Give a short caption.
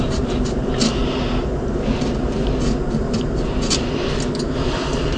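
Hands handling wet, thawed lake trout in a stainless steel sink: soft squishing and scraping with many small scattered clicks, over a steady low hum.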